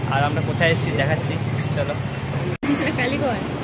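Steady low rumble of street traffic under people talking, with the sound cutting out for an instant near three seconds in.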